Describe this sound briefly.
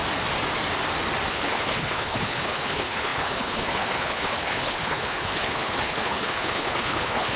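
Rain falling steadily, an even hiss throughout.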